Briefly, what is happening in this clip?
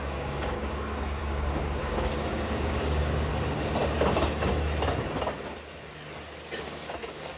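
Narrow-gauge diesel-hauled train running.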